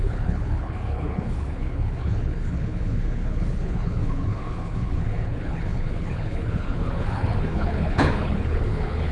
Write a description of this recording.
At the roadside, Various shops voices, Traffic Sound